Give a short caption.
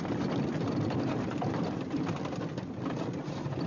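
Old pickup truck camper driving slowly over a snow-covered road, heard from inside the cab: a steady low engine and road rumble with frequent small knocks and rattles from the bumpy ride.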